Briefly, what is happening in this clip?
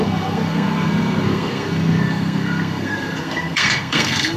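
Small medical items clinking against a stainless steel instrument tray as an injection is prepared.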